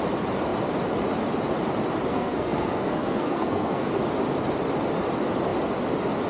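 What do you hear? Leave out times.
Steady, unbroken rush of a mountain stream cascading over rocks.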